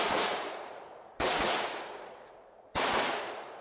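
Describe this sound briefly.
Semi-automatic AR-15 rifle fired in quick double taps.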